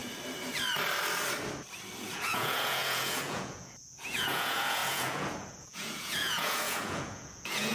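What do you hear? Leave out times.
Power drill driving screws through a metal wall panel into the shed's wooden framing.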